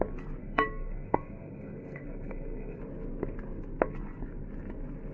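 A spoon stirring flour into a wet yogurt, egg and oil mix in a bowl, with soft scraping and squishing and several sharp clinks of the spoon against the bowl, the loudest a little under a second in.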